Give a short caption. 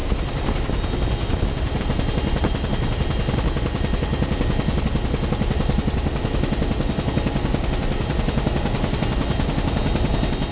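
Military transport helicopter in flight, heard from inside the cabin with the side door open: a loud, steady rotor chop with engine and wind-rush noise.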